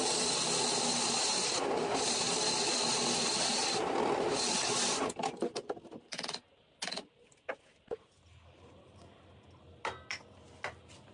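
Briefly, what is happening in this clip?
Light knocks of small wooden log slices being handled.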